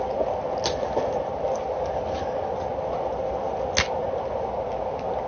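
Low, steady room hum with a few faint, sharp clicks, one about half a second in and one about three and a half seconds in, from costume jewelry being handled.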